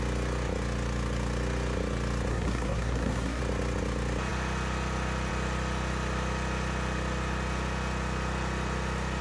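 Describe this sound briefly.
Generator's single-cylinder OHV engine running rich, too much fuel for the air, with a full sound and uneven sputtering through its steady run.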